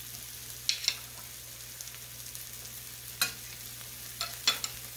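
Onions, celery, mushrooms and flour frying in oil and butter in a skillet, a steady sizzle as the roux browns, with a utensil scraping and tapping against the pan several times.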